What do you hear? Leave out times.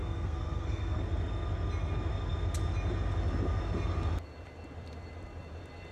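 EMD SD40-2 diesel-electric locomotive moving slowly at close range, engine running with a steady whine on top; two short hisses come through.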